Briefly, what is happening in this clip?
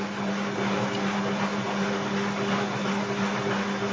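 Bosch WAB28220 washing machine running with water and laundry in the drum: a steady machine hum over a dense rushing, water-like noise.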